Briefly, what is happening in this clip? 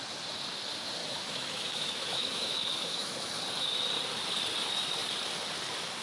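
Muddy river in flood, swollen by days of rain, rushing and breaking white over rocks in a steady roar of water.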